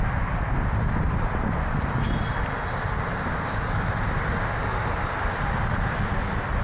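Outdoor street noise with wind buffeting the microphone, a steady low rumble of traffic underneath, and one short click about two seconds in.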